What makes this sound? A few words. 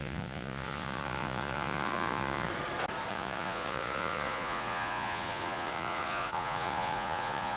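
chainsaw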